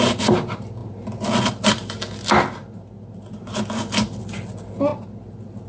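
Kitchen knife slicing through an onion onto a cutting board: a handful of separate, irregularly spaced cuts, the loudest a little under two and a half seconds in.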